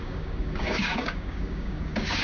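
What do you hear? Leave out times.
Long-handled spatula sweeping and scraping around a large wok of thin liquid mixture.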